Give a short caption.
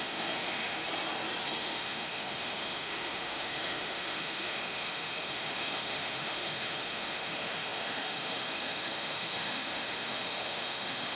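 Gas torch flame burning with a steady hiss as it heats a bronze sculpture for hot patina work.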